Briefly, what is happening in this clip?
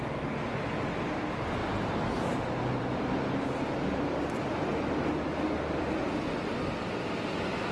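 Fire engines and fire department trucks driving slowly past in a line, a steady run of engine and tyre noise.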